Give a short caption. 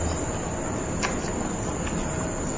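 A steady, high-pitched whine that does not change.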